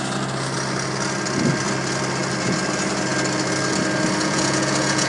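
Tractor engine running at a steady pace while pulling a carrot lifter through the carrot bed.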